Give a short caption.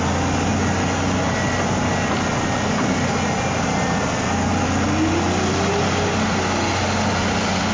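Diesel engine of a Hyundai Robex 290LC-3 crawler excavator running steadily while it digs and loads soil, its note rising and falling a few times as the machine works.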